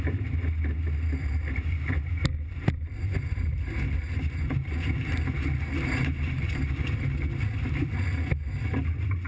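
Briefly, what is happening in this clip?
A vehicle engine running steadily with a deep, even rumble.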